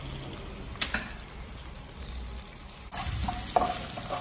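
Chopped garlic and chilli flakes frying in oil in a non-stick wok, with a light click about a second in. About three seconds in the sizzling suddenly gets louder as more liquid reaches the pan and a spatula starts stirring.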